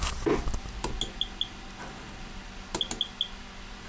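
Keyboard clicker of an IBM 3488 InfoWindow display station sounding twice: each time a keystroke click is followed by a quick run of about four short, high ticks. The clicker is set to one of its highest volume settings, where it does four clicks per keystroke.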